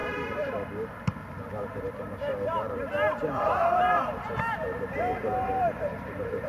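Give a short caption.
Shouts and calls of several men across an open football pitch during play, with no commentary over them.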